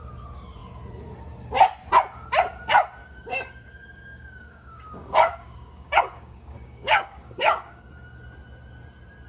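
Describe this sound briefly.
A Boerboel barking, about thirteen short sharp barks in pairs and quick runs with pauses between. Under them a faint siren wails, slowly rising and falling in pitch.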